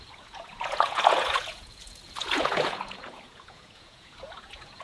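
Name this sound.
water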